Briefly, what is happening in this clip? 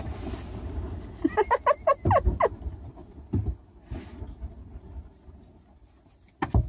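A young kitten and puppy at play.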